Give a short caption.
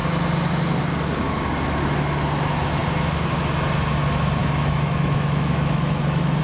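DB class 218 diesel-hydraulic locomotive's engine working hard as it pulls a regional train away from a standstill, its low, steady note stepping up in pitch as it accelerates, with a high whine that rises alongside it.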